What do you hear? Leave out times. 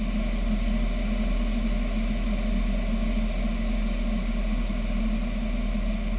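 Robin DR400 light aircraft's piston engine and propeller droning steadily inside the cockpit.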